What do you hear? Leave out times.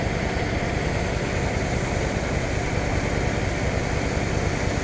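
Motorcycle engine idling steadily while stopped.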